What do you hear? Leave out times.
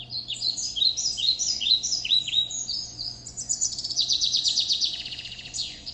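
A songbird singing.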